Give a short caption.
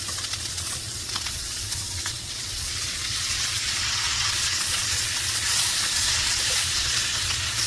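Food sizzling in hot oil in a pan for dry chilli chicken, with a steady crackling hiss that swells and eases and a few light taps from a stirring utensil.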